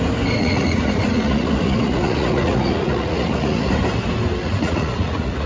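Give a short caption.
Green JR West 113-series-type electric multiple unit running past close by, its wheels knocking over the rail joints.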